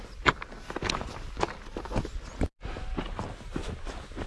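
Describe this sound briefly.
Hiker's footsteps walking steadily up a mountain trail.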